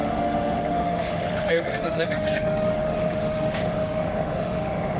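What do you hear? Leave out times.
Steady engine drone and road rumble heard from inside a moving city transit bus, with a constant hum running underneath.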